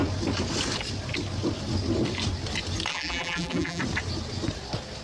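Handling noise of a small plastic Bluetooth speaker being reassembled: scattered light clicks and rustling as the circuit board and its wires are pressed into the plastic housing, with a louder cluster of clicks about three seconds in.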